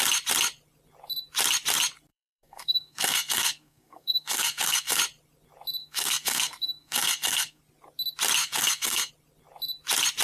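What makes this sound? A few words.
clicks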